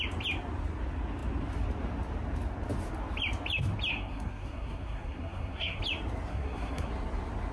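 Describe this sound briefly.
Ducklings peeping: short, high calls that fall in pitch, in little runs of two or three, about seven in all.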